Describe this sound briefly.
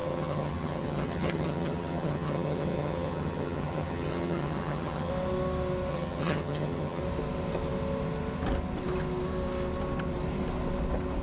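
Diesel engine of compact construction equipment running steadily at working speed, with a steady tone over the rumble and scattered clanks and knocks as the machine works.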